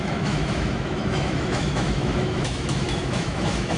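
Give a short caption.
NYC Subway R211A train approaching along the track, its rumble growing steadily louder.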